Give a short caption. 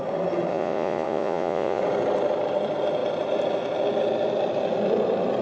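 Radio-controlled scale model Scania truck driving: a steady motor-and-gear whir with some rattle, its pitch sliding up and down as it changes speed.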